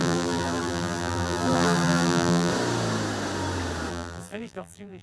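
The Peugeot 308 GT's 1.6-litre turbocharged petrol four-cylinder (THP 205) heard from outside at the exhaust, rising twice in pitch, then dropping away and fading about four seconds in. The real engine and exhaust sound is uniform and unobtrusive, with no artificial sound boost.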